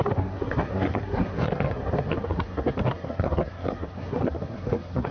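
Wind buffeting the microphone in irregular gusts from a moving car, with a steady low hum of engine and road noise beneath.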